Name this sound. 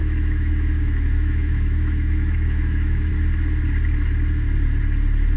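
outboard motor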